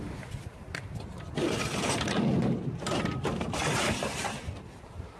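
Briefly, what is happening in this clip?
An aluminium-framed greenhouse door being slid and handled.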